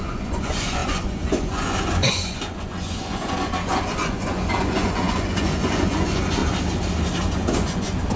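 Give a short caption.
Loaded covered hopper cars of a freight grain train rolling past: a steady rumble, with the wheels clicking and clattering over the rail joints.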